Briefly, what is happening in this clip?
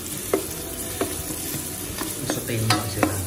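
Chopped onion and garlic sizzling in oil in a stainless steel pan while being stirred with a spatula, with frequent clicks and taps of the spatula against the pan.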